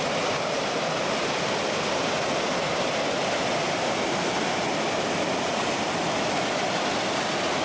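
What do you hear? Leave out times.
Large waterfall close by: a loud, steady roar of falling water.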